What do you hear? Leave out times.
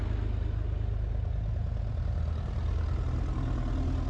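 Vintage tractor engines running steadily as a procession of tractors drives past.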